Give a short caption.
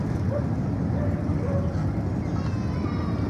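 Passenger coaches running over a steel girder railway bridge: a steady low rumble of wheels on the rails.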